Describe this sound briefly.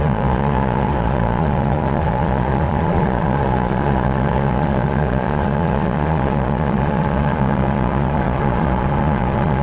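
Off-road vehicle engine running loud and steady at constant revs as the vehicle drives through a flooded, muddy track.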